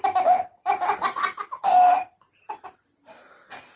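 A young child laughing in three high-pitched bursts over the first two seconds or so, followed by a few faint clicks and rustles.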